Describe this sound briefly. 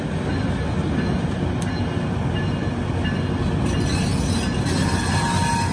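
Loram rail grinder train moving along the track: engines and wheels rumbling steadily.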